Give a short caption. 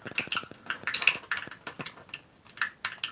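Light, irregular clicks and crinkles of a thin clear plastic blister tray as fingers pry a small part out of it.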